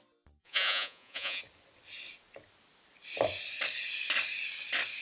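Aerosol can of Equate shave foam spraying foam into a bowl: a short hiss about a second in, then from about three seconds in a longer sputtering spray broken by repeated spurts.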